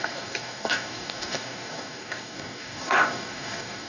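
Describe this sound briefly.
Folded origami paper units crinkling and crackling in the hands as they are handled and fitted together: a quiet background broken by scattered sharp paper crackles.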